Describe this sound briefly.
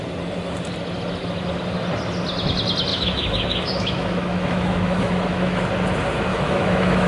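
Roadside tram of the Kirnitzschtalbahn approaching, its steady motor hum and rolling wheels growing louder as it nears, with a car following on the road.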